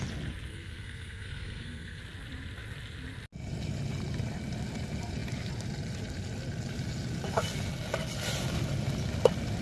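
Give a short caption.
Chopped tomatoes and onions sizzling in a steel pot over a wood fire.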